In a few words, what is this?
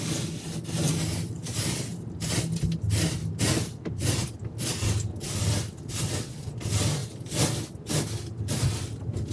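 vacuum cleaner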